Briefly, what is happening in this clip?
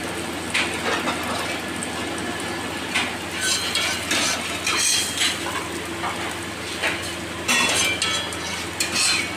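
Kitchen background: a steady mechanical hum, with a handful of short clinks and knocks of utensils and dishes scattered through it.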